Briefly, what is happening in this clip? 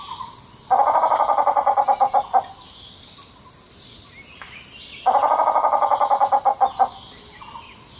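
Gray peacock-pheasant calling.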